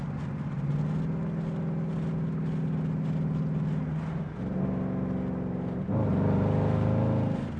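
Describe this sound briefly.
Dodge Durango R/T's 5.7-litre Hemi V8 running under way, a steady drone whose pitch steps up or down several times as the transmission shifts.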